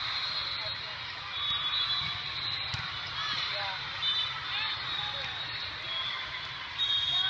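Din of a large indoor volleyball tournament hall: many voices talking at once, with short squeaks from shoes on the court and one sharp hit about three seconds in.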